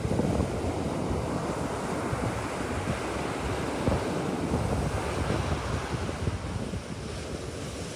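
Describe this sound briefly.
Baltic Sea surf breaking on a sandy beach and its foam washing up the sand.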